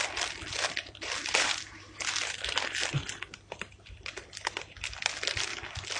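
Thin white plastic bag crinkling and rustling in irregular bursts as gloved hands pick at and untie its knot.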